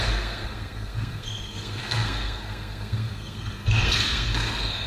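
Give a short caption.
Squash rally in a court.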